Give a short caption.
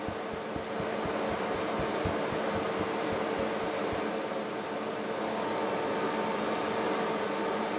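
Vacuum cleaner running steadily with a constant motor whine, dipping slightly in level a couple of times.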